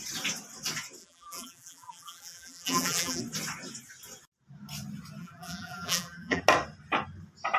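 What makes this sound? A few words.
sink tap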